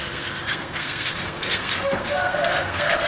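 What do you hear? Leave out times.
Flat paintbrush scrubbing and dabbing paint onto a paper surface: a faint, irregular rubbing and scratching of bristles, stroke after stroke.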